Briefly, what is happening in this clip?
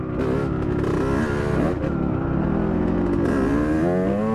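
Dirt bike engine ridden along a trail. Its pitch rises and falls over and over as the throttle is opened and closed.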